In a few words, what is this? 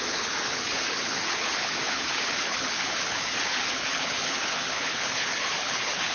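rushing water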